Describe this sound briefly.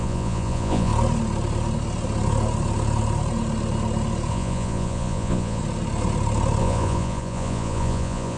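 Birds chirping a few times over a thin, steady high tone.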